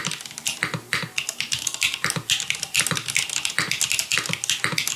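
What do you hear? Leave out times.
Sound test of a Geonworks F2-84 tenkeyless mechanical keyboard fitted with hand-lubed Cherry MX Clear-Top Black linear switches: continuous typing, a dense stream of key clacks.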